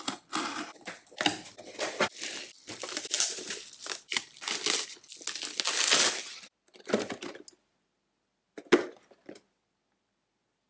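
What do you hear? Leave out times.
Cardboard shipping parcel being opened by hand: packing tape peeled and torn and packaging crinkled and rustled, in two long busy spells with scattered short crackles and handling noises between them.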